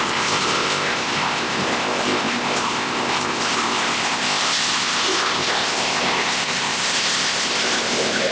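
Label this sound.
wind and waves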